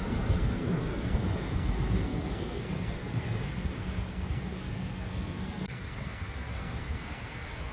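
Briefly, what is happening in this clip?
Low rumble of a jet airliner flying high overhead, slowly fading.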